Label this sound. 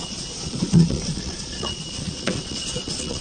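rag rubbing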